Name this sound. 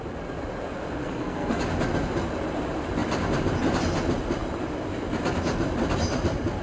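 train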